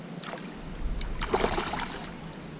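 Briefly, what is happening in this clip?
A hooked carp thrashing at the surface on a tight line, several bursts of splashing water.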